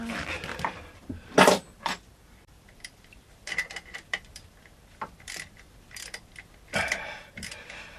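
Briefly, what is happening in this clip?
Irregular metal clicks and clinks of hand tools on an alternator mount on a marine diesel engine, as the replacement alternator is fitted.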